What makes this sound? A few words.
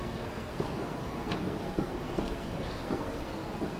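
city ambience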